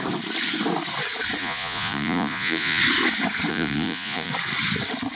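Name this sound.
surf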